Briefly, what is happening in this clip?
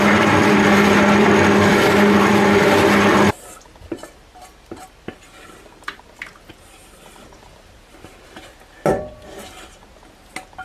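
Handheld stick blender running in a steel pot, mixing a lye-and-milk solution into soap oils.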